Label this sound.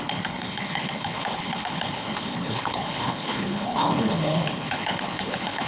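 spoon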